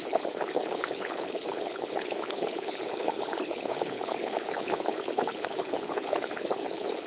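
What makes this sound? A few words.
boiling pot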